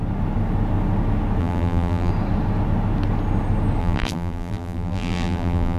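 Fire engine's diesel engine running with a steady low rumble as the rig rolls slowly forward. Two sharp cracks come just past three and a half seconds in, followed by a brief hiss about a second later.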